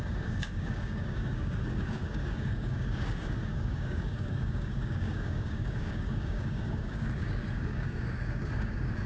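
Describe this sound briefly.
ZCU-30 diesel locomotive's horn.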